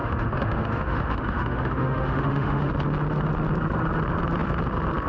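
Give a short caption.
Racing kart engine heard onboard at race pace, its pitch rising as it accelerates out of corners and dropping as it slows, with wind noise on the microphone and a dense hiss over it.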